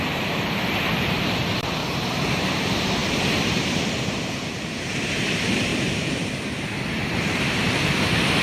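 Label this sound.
ocean waves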